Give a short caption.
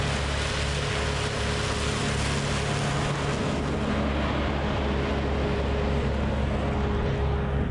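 Valtra tractor engine running steadily under load while mowing with a front mower.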